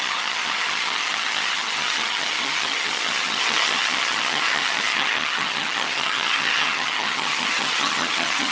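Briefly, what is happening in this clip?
LMS Royal Scot class 46100, a three-cylinder 4-6-0 steam locomotive, chuffing past with a train, its exhaust beats coming in quick succession over a steady hiss of steam. It grows louder as it draws near.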